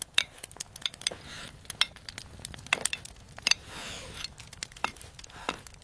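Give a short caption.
Busy handwork sounds.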